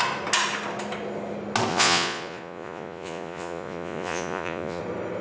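Metal fittings of a lighthouse lamp apparatus being handled: three sharp knocks, the loudest about two seconds in, over a faint steady low hum.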